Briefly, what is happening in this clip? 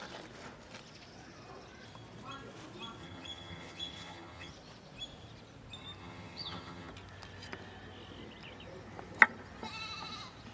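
A heavy cleaver chopping carrots on a wooden board.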